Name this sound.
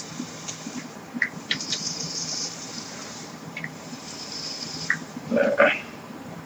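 vape mod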